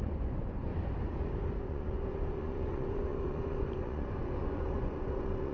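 Motorcycle engine running at a steady cruise while riding, with a dense low rumble of road and wind noise and a steady engine tone that settles in about a second in.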